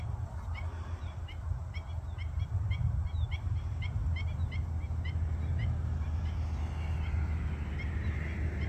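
Black-winged stilt giving a run of short, sharp calls, about two or three a second, which stop about five and a half seconds in, over a steady low rumble.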